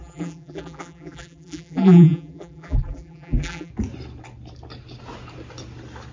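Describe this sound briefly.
Close-miked chewing and smacking of meat eaten off the bone, with many small wet mouth clicks.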